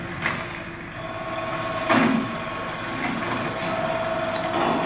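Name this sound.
hand tool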